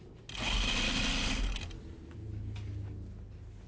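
Juki sewing machine stitching in one quick burst of about a second, run to secure the layers before sewing them in. A lower, quieter hum follows and fades.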